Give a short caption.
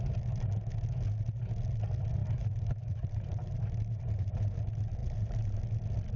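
Steady wind buffeting and rumble on a handlebar-mounted camera as a cyclocross bike rides over a rough dirt and leaf-covered track.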